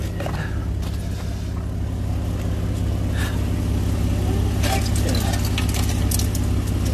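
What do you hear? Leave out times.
Jeep engine idling steadily, with scattered sharp knocks and clatters as chunks of ice are knocked loose from under the body and wheel wells.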